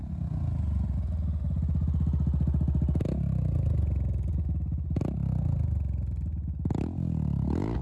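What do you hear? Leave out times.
Yamaha YBR 250's single-cylinder four-stroke engine through an Akrapovic exhaust, ridden hard and repeatedly rising and falling in pitch.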